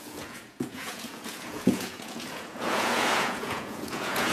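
Cardboard, foam packing inserts and a plastic bag rustling and scraping as a desktop computer is worked out of its box, with a couple of light knocks in the first two seconds and a longer rustle about three seconds in.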